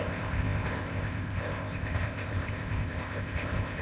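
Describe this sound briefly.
Harley-Davidson FXRDI V-twin engine running steadily at road speed, with wind rushing over the microphone.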